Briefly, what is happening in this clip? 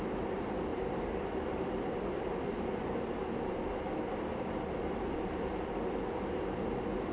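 Steady, even mechanical drone, like a fan or motor hum, that does not change throughout.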